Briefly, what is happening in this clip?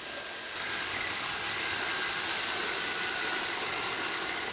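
O gauge model streetcar running on outdoor track: a steady rushing hiss of wheels and motor with a faint wavering whine.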